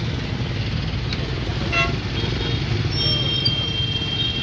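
Motorbike traffic with engines running in a steady low rumble, a short horn toot about two seconds in, and a thin high steady tone for the last second or two.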